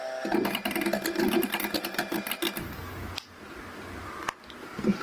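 Electric hand mixer running, its motor humming steadily while the beaters rattle and click in a glass bowl. The mixer stops about three seconds in, followed by a few light knocks and soft handling sounds.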